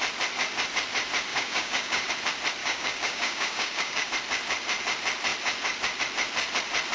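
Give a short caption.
Multi-needle quilting machine running at a steady speed, its sewing head and needle bars making a rapid, even, hissing clatter.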